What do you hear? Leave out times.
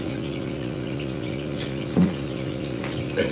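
Aquarium pump humming steadily, with a light trickle of water. A few brief sharp sounds break in.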